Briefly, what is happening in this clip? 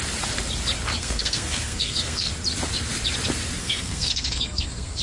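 Leafy perilla stalks rustling and crackling as they are cut and gathered by hand.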